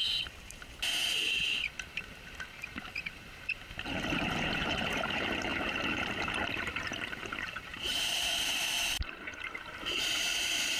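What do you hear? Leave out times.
Scuba diver breathing through a regulator underwater: short hissing inhalations alternate with longer bubbling exhalations in a slow, regular cycle.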